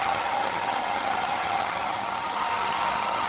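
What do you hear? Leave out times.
Hand-held hair dryer with a diffuser attachment blowing steadily: an even rush of air with a faint steady motor whine.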